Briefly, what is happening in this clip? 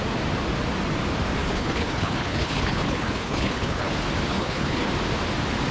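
Whitewater rapid on a steep mountain river: a steady, dense rush of water pouring over rocks and a drop, with no let-up.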